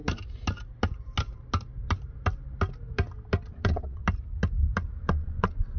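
Rhythmic chopping: sharp, evenly spaced strikes about three times a second, with a low steady hum beneath.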